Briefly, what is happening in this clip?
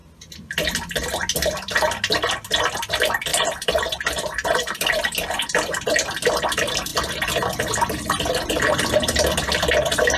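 Water from a caravan tap supplied by a 12 V water pump, spurting in pulses with rapid clicking while the pump's pressure switch is uncalibrated.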